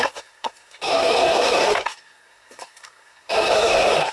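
Electric sewing machine stitching sheer curtain fabric in short runs. It stops just after the start, then runs for about a second twice, with a pause in between, as the fabric is guided under the foot.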